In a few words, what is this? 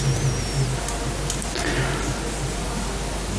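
computer mouse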